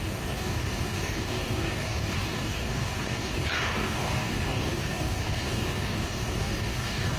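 Two sharp knocks about four seconds apart from work at the base of a steel lattice antenna tower, over a steady low rumble.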